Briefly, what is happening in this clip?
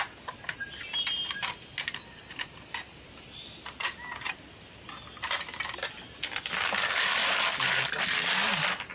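Hard plastic playset parts clicking and clattering as they are handled and fitted together.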